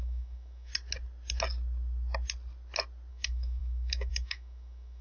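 Computer mouse button clicking: about ten sharp clicks at irregular intervals, over a steady low hum.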